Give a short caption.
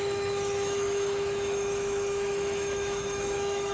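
CNC router spindle running with a steady high whine while a fine engraving bit carves a wooden workpiece turning on the rotary axis.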